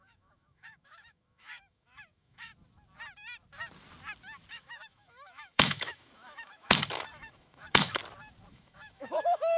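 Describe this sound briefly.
A flock of Canada geese honking, the calls growing denser and louder as the birds come in.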